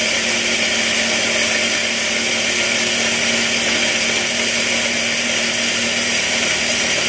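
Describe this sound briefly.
Electric coffee grinder motor running steadily, grinding coffee beans for espresso.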